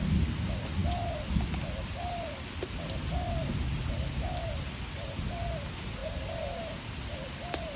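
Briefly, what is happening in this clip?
Spotted dove cooing.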